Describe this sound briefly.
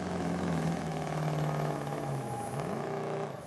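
Chevrolet Silverado's Duramax turbodiesel V8 running at full throttle while pulling a weight-transfer sled, its pitch slowly sinking as the engine is dragged down by the load.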